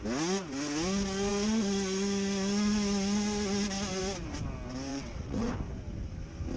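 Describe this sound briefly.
Motocross dirt bike engine heard up close from the bike itself, revving up and down again and again through the gears.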